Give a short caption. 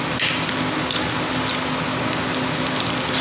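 Eating crab legs at the table.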